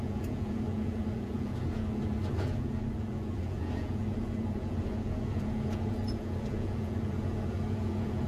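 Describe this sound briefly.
Tigercat 234 knuckleboom loader's diesel engine running steadily under working load, with a few light knocks as the grapple handles logs.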